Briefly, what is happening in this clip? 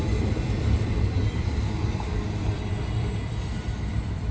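Double-stack intermodal freight cars rolling past with a steady rumble of wheels on rail.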